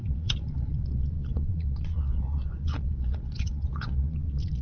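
Close-miked chewing of fresh fruit such as blueberries: irregular soft wet smacks and mouth clicks over a steady low hum.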